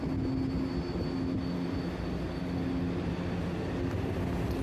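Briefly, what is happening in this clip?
Electric commuter trains at a station platform, running with a steady hum and a continuous high whine.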